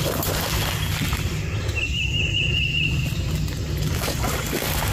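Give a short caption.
Footsteps crunching through forest leaf litter.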